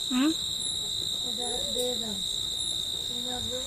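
Night insect chorus: crickets trilling as a steady, unbroken high-pitched tone, with a second insect chirping about once a second. A brief rising vocal sound comes about half a second in, and faint voices murmur underneath.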